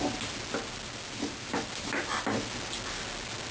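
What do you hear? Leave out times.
Kitchen knife cutting through a peeled daikon radish and knocking on a wooden cutting board. There are a few sharp knocks.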